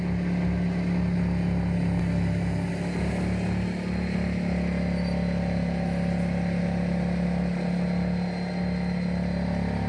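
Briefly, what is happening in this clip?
Tractor engine running hard to drive a trailer-mounted wood chipper, a steady loud drone.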